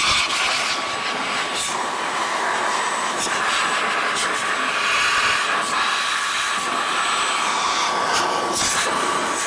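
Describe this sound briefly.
McKee's 37 Mini Car Dryer blower running, a strong hiss of air blasting water off a wet engine bay, with a steady whine underneath. The rush swells and dips as the nozzle is moved around.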